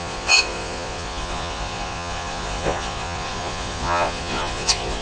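A single clink of two small drinking glasses, a sharp click with a short bright ring, under half a second in. Afterwards there is only quiet background with a faint small click or two.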